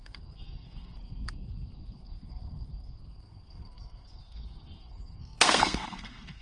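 A single hunting-rifle shot about five and a half seconds in, loud and sharp with a short ringing tail, followed about a second later by several quick sharp clicks, over a steady low rumble of wind on the microphone.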